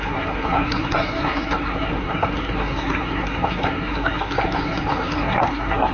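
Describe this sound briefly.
Aquarium water bubbling and dripping in many small irregular plinks, over a steady low hum from the tank's running equipment.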